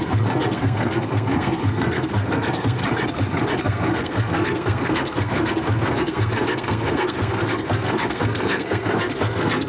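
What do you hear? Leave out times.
Old stationary diesel engine with a large flywheel running steadily, belt-driving a centrifugal water pump; an even, fast mechanical beat.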